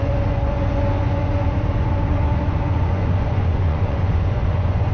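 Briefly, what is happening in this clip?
Truck engine and tyres running steadily on the road: a low rumble with a whine that slowly drifts in pitch.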